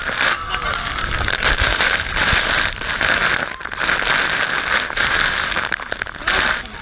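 Heavy waterfall spray and falling water drenching the camera close up, a dense crackling rush with irregular short dips in loudness.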